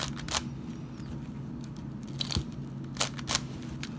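Plastic layers of a 7x7 puzzle cube being turned by hand, about five sharp clicks as wide slices snap round, over a faint steady low hum.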